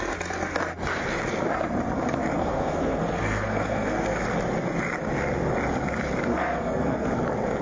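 Skateboard wheels rolling over asphalt, a steady rolling noise, with a couple of sharp knocks about half a second in.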